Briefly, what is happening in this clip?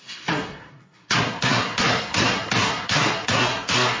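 Sharp knocks on a race car's body panel as it is fitted.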